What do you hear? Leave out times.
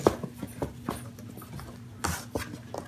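Great Dane puppies scrabbling and bumping around a wooden whelping box, their paws knocking and rubbing on the rail close to the microphone.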